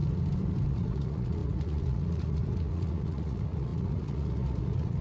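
Inside the cabin of a small car driving slowly on a wet road in heavy rain: a steady low rumble of engine and road noise.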